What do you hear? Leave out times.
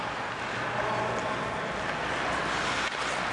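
Ice hockey on an indoor rink: skate blades scraping and carving the ice, with sharp clacks of sticks and puck throughout, over a steady low hum.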